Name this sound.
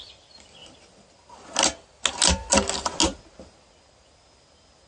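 clicks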